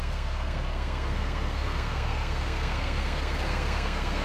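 Diesel engine of a John Deere tractor running steadily as the tractor drives off pulling an empty manure spreader, with a strong low rumble.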